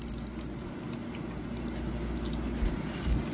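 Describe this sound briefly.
Cat water fountain in faucet mode: a thin stream of water pouring steadily and splashing onto the raised platform into the water-filled bowl.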